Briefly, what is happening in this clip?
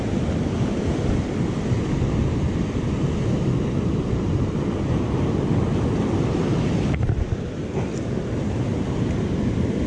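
Ocean surf breaking and washing over a rocky shore in a steady rush, with wind rumbling on the microphone.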